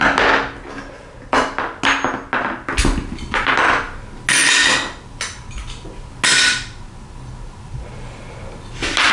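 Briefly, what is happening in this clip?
Irregular metallic clinks and scrapes as an old rigging pocket knife is taken apart with a screwdriver, steel parts prying loose, with longer scraping stretches and parts clinking into a metal tray.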